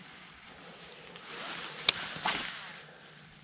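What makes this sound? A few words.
trolling motor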